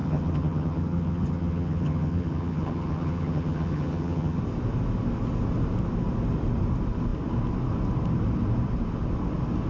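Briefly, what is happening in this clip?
Steady engine and road noise heard from inside a moving car's cabin: a low, even rumble with a faint steady hum above it.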